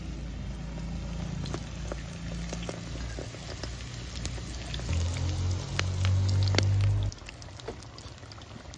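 Spring rolls deep-frying in hot oil in an iron wok, the oil bubbling and crackling with many small pops. A low hum, the loudest sound, comes in about five seconds in and cuts off suddenly about two seconds later.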